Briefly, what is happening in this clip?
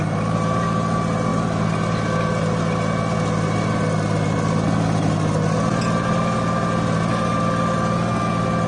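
Türk Fiat 480 tractor's turbocharged diesel engine running under heavy load while pulling a three-furrow plough through hard, dry ground. Its pitch sags and recovers several times as the plough digs in, the engine straining.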